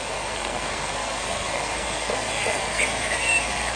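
Steady outdoor background noise with a few short bird chirps in the second half.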